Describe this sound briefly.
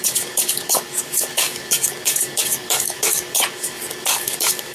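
Tarot cards being shuffled by hand.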